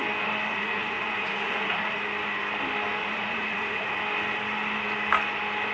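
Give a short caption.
A red plastic spatula knocking and scraping against a stainless steel bowl as cut fish is stirred through spice paste, in a few scattered sharp clinks.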